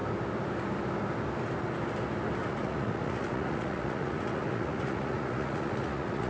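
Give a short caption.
Steady engine and road noise inside the cabin of a moving bus, an even rumble with a constant low hum and no changes in speed.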